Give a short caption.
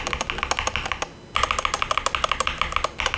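Typing on an IQUNIX OG80 Dark Side mechanical keyboard with TTC Speed Silver linear switches. It is modded with foam, tape and gasket cushions under the stabilizers to reduce rattle, which lessened but did not fully remove it. Fast runs of keystrokes come with a few short pauses.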